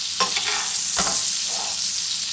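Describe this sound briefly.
Entrecote steak sizzling steadily in hot butter and garlic in a stainless steel frying pan.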